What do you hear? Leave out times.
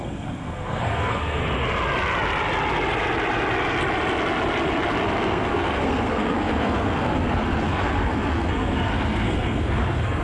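Aircraft engine passing overhead.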